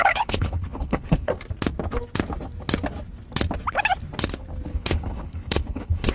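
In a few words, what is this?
staple gun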